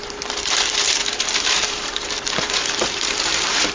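Clear plastic bag around a jersey crinkling and rustling as it is handled, with a few sharp crackles, starting about half a second in.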